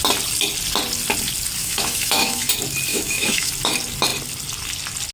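Sliced onions and garlic sizzling in hot oil in a frying pan as they are sautéed, a spatula stirring them and clicking against the pan about two or three times a second. The sound cuts off suddenly just before the end.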